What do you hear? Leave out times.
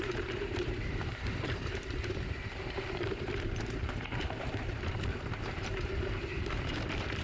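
Mountain bike descending a rocky, loose dirt singletrack: wind buffeting on the bike-mounted camera's microphone, with many sharp rattles and knocks as the bike and its knobby tyres run over stones.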